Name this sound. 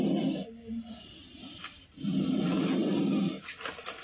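cobra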